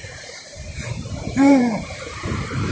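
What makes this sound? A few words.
wind noise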